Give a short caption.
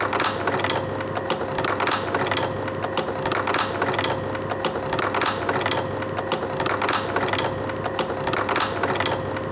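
Slide projector cycling slides.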